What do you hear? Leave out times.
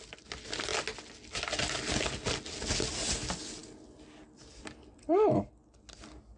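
A mail package being torn open by hand: irregular crinkling, rustling and tearing of packaging, in bursts with short pauses.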